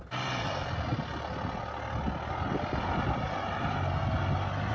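Turbocharged Mustang tractor's diesel engine running steadily under heavy load while pulling a disc harrow through the soil.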